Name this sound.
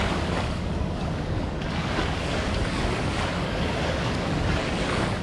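ocean waves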